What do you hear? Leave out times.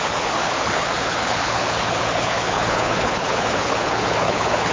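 Vehicle driving through floodwater on a flooded road: a steady rushing and splashing of water thrown up by the wheels and front of the vehicle.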